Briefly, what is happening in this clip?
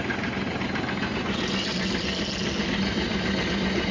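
Tractor engine running steadily, driving a sprayer tank's diaphragm pump through the power take-off to keep a thick paint-and-water mix stirred. The pump is under heavy strain from the paint.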